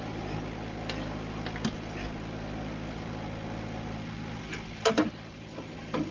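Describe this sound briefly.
Case 580K backhoe's diesel engine running steadily.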